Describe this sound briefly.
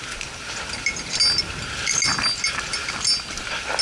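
A bell on a hunting dog's collar tinkling irregularly as the dog moves through the brush, with the soft crunch and rustle of footsteps in dry grass and scrub.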